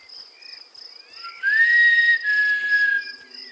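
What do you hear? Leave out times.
Night insects, crickets trilling steadily in a pulsing chirr, with scattered short chirps.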